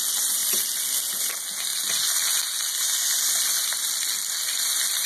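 Bacon strips sizzling in their rendered grease on a griddle: a steady hiss with a few faint pops.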